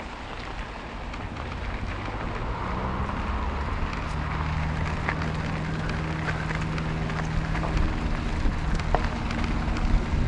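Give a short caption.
Wind buffeting the microphone.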